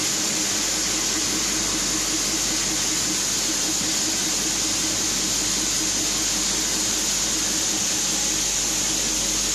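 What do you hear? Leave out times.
Waste-plastic PP/PE separating machinery running steadily: a continuous, loud machine noise with a low hum and a high hiss, unchanging throughout.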